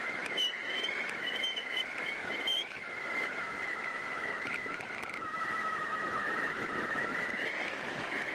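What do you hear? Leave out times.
Wind rushing past a hang glider in flight, with steady whistling tones over the rush.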